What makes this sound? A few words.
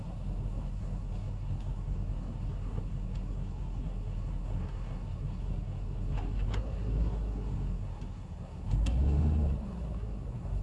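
SUV engine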